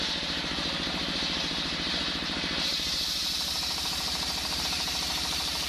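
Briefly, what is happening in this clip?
Table circular saw ripping lengthwise through a coconut palm trunk, powered by a stationary single-cylinder diesel engine with a big flywheel. The engine's steady running beat goes on under the noise of the blade cutting the hard wood.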